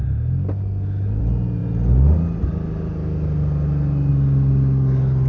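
John Deere Gator utility vehicle's engine revving up and then held at high revs as its slick 20-inch Z-rated street tires spin in snow without finding grip.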